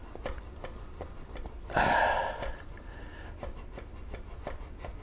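Frozen, corroded brass tuning slide of a vintage Slingerland bugle being twisted against a vise-held puller: a short rasping creak about two seconds in as the stuck slide starts to give. A faint, even ticking, about two or three a second, runs underneath.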